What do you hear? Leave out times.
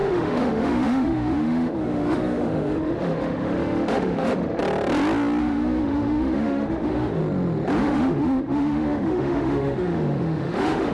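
Motocross bike engine revving hard, its pitch repeatedly climbing and dropping with throttle and gear changes, heard close up from the rider's helmet. Short rough knocks and buffeting on the microphone come and go throughout.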